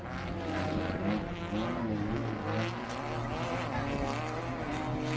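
Off-road race buggy engine revving hard, its pitch climbing and dropping again and again with the throttle as the buggy drives on a dirt track.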